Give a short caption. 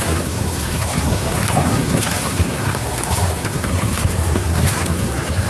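Water sloshing and trickling with small irregular splashes, over a low steady rumble.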